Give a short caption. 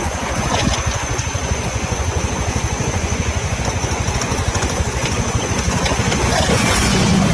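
Small motor scooter engine running at a steady riding pace, mixed with wind and tyre noise on a paved path.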